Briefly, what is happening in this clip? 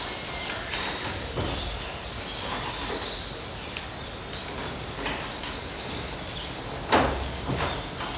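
Dry twigs and paper being handled and rustled in a steel fire pit while a campfire is being lit.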